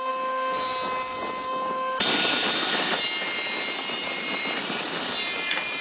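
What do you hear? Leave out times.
Woodworking planing machines cutting a thick timber board.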